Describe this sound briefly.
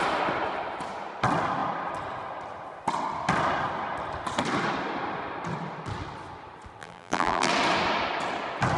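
Racquetball in play: a string of sharp smacks as the ball is struck by racquets and hits the court walls, each one ringing out in the hard-walled court.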